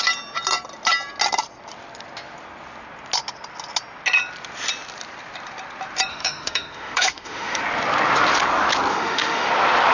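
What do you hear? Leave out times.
Metal parts of a brass camp stove and its windscreen and cookware clicking and clinking as they are handled and fitted together.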